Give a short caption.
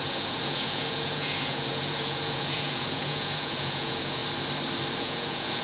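Steady interior running noise of an elevated metro train in motion, heard inside the car.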